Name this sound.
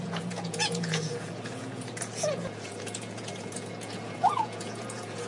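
cry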